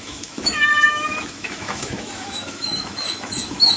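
A cat gives one drawn-out, steady-pitched meow about a second in, followed by a run of short high squeaks.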